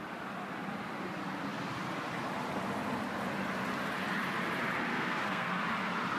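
Steady hiss of distant road traffic, growing a little louder in the second half.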